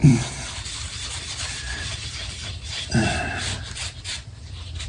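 Cloth rag rubbing wood stain onto the wooden face of a mahogany guitar headstock, a soft scrubbing hiss, with two brief louder sounds about a third of a second in and just after three seconds in.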